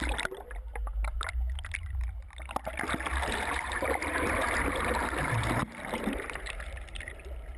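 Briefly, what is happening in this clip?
Water rushing and bubbling past a GoPro in its waterproof housing on a scuba board moving through lake water, over a steady low rumble.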